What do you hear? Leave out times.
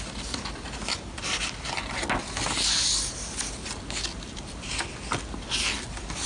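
Paper and card pages of a handmade junk journal being turned and handled. Soft rustles and swishes of paper, with scattered light taps and clicks.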